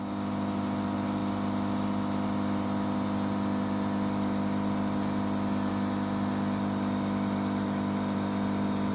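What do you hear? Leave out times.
Air compressor running steadily while its hose and inflation needle fill a flat basketball.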